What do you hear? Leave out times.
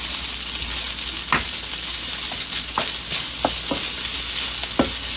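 Steak fried rice sizzling in a nonstick frying pan while a wooden spatula stirs it, with scattered sharp taps and scrapes of the spatula against the pan.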